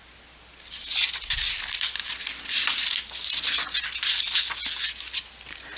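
Pages of a picture book being turned, the paper rustling in quick, irregular crackles that start about half a second in and die away near the end.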